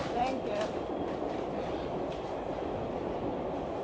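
New York subway train running, a steady rumble and rattle heard from inside the car, with a few brief sharp sounds in the first second.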